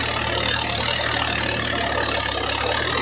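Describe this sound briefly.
Engine idling steadily with a knocking beat, the sound of a tractor engine. Its character changes abruptly several times, like joined recordings.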